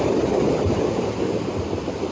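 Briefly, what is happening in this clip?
Fountain jets spraying and splashing into a pool, a steady rush of water.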